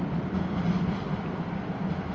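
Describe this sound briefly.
Kyoto Tango Railway KTR8000 diesel railcar's engines running hard as the train pulls away along the track.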